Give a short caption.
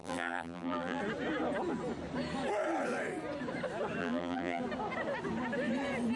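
Several people talking at once, their voices overlapping in close chatter.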